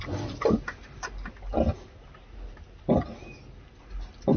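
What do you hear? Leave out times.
Pigs grunting.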